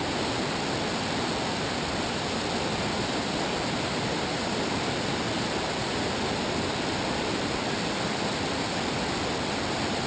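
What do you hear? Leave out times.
Whitewater river rapids rushing steadily, an even hiss of tumbling water with no break or change.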